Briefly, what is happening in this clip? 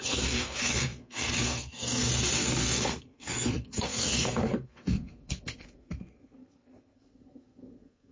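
Antweight combat robot's small electric drive motors whirring in rapid short bursts as it darts and spins on a wooden tabletop, its wheels rubbing on the wood.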